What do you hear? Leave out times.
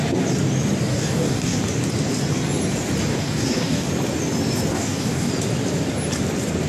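Steady low rumble of city background noise.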